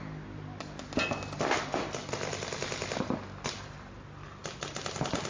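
Paintball markers firing rapid strings of shots, a fast crackle of pops. The firing starts about a second in and runs for roughly three seconds, pauses briefly, then resumes near the end.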